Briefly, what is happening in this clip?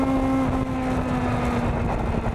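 Yamaha WR250R supermoto's single-cylinder engine pulling hard on track, with heavy wind rush.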